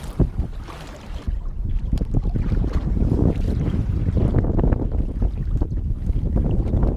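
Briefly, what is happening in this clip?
Wind buffeting the microphone of a camera on a small boat at sea, a steady low rumble with choppy water against the hull.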